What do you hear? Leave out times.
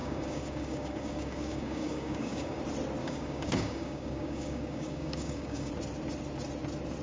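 Hand hole-punching tool being worked against the plastic body of an RBC drum.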